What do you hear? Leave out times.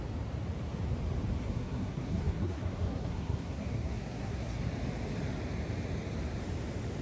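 Whitewater cascade of a mountain creek pouring over boulders.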